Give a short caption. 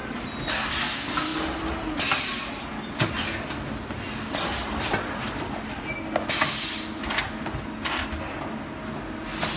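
A high-frequency welding machine at work: its pneumatic press gives repeated short hisses of released air, with clicks and knocks, over a steady low hum.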